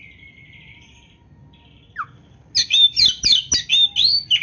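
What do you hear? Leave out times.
Kacer (magpie-robin) singing in bouts of varied loud whistles, quick trills and harsh chattering notes.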